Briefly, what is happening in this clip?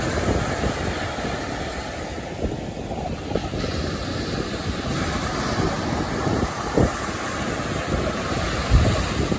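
Small ocean waves breaking and washing up a sandy beach, with gusty wind buffeting the microphone.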